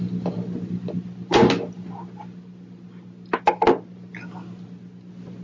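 Cables and a small phantom-power box being handled as XLR plugs are fitted: a loud knock about one and a half seconds in and a quick cluster of clicks and knocks around four seconds, over a steady low hum.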